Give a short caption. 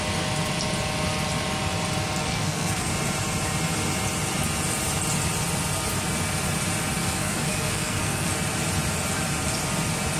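Fish cakes shallow-frying in a pan of hot oil on a gas stove, a steady sizzle over a constant background hum.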